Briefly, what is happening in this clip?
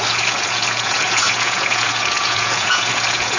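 A pot of curry chicken and vegetables simmering in liquid on the stove.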